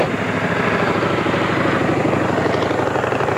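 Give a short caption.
Moving vehicle at road speed: a steady engine hum under a rush of noise.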